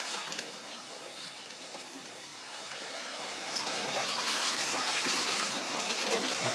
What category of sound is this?
Soundscapes > Nature